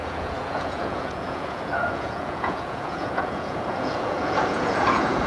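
Amsterdam GVB articulated tram rolling along street track as it approaches and passes close by: a steady rumble with a few light clicks from the wheels on the rails, growing louder about four and a half seconds in as the tram draws alongside.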